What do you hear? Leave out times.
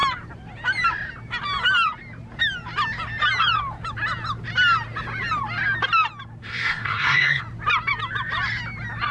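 Many gulls calling over one another at once, a dense, continuous clamour of overlapping calls with no real break.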